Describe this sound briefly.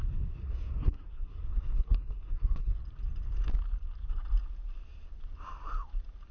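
Mountain bike ridden fast down a dry dirt trail, heard through a GoPro: steady wind rumble on the microphone and tyre noise, with frequent knocks and rattles from the bike over bumps.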